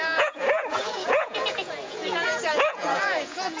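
Hungarian Vizslas whining and yipping in a run of short, high cries that slide in pitch.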